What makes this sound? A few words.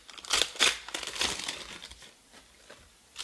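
foil wrapper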